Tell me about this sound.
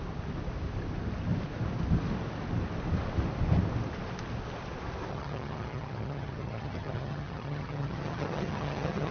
Soundscapes > Nature
Soundscape recorded at the village of Santa Maria Salina on the island of Salina. Ominous clouds loom above and cover the island's volcanoes. The sounds of waves crashing on the marina breakwater can be heard. The blowing of the wind and several thunderclaps in the distance. Recorded date: 18/06/2025 at 15:47 with: Zoom H1n with windscreen. Processing: no processing